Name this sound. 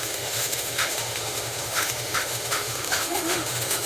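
clicking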